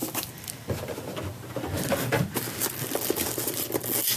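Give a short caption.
Plastic packaging crinkling and rustling as a crochet hook case is handled and unwrapped.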